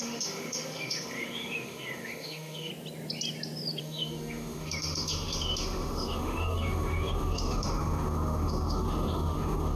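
Many songbirds chirping and trilling in quick, short calls. About four seconds in, a low rumble swells in and grows louder beneath them.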